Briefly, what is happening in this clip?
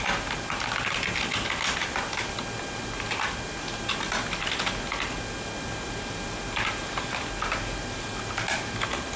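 Computer keyboard typing, faint.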